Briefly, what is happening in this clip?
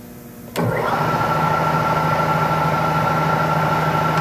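A handful of sharp clicks.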